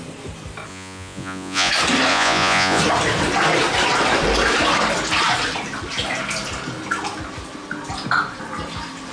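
Bathwater splashing and sloshing as a person surges up out of a full bathtub about one and a half seconds in, then settling into smaller splashes.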